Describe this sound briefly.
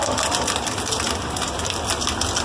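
Mice scurrying and rustling through dry leaf and paper bedding: a faint, continuous crackle of tiny scratches and crinkles.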